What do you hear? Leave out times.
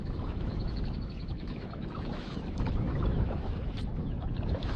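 Kayak being paddled.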